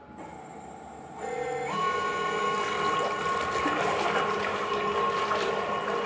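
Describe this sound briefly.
Electric propeller thrusters running submerged in a bathtub.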